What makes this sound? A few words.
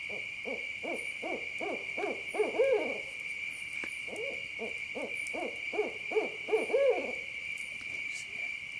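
owl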